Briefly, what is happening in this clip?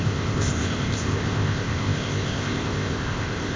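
Double-stack intermodal freight cars rolling past.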